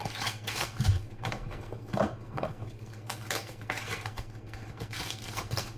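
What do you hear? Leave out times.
Baseball trading cards and their box packaging being handled and opened: irregular clicks, taps and rustles, over a steady low hum.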